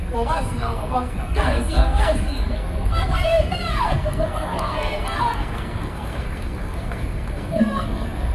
Freedom Square, Taiwan - drums
Distant drums being rehearsal, Sony PCM D50 + Soundman OKM II
台北市 (Taipei City), 中華民國